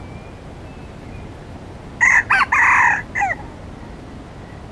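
Red junglefowl rooster crowing once, about two seconds in: a loud, choppy crow that ends in a short falling note.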